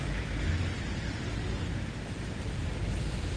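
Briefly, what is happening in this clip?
Steady traffic noise of cars passing on a wet city street.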